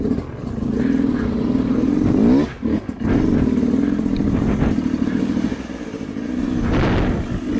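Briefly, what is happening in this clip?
Two-stroke enduro dirt bike engine running under riding load on a rough trail, its note rising and falling with the throttle, with knocks and rattles from the bike over bumps.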